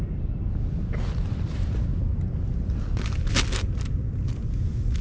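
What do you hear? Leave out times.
Steady low rumble of wind on the microphone, with a few short rustling crunches of a person moving about and handling a plastic sack on garden soil.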